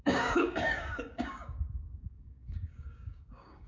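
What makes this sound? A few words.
cough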